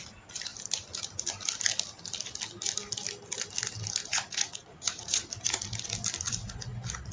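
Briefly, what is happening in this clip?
Thin clear plastic wrapper crinkling and crackling in quick, irregular bursts as it is peeled off a soft pink slime.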